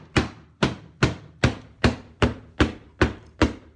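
A hammer striking over and over at a steady pace, about two and a half blows a second, knocking out the drilled-through plywood lining inside an antique York safe.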